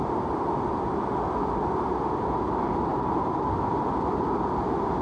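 Steady rushing of water around a raft tube gliding through a water slide's runout pool, with low rumbling that does not let up.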